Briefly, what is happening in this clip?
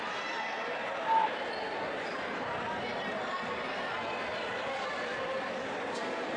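Spectator chatter and murmur echoing in a school gymnasium, steady throughout.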